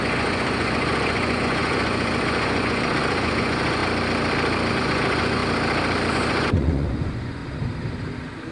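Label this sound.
engine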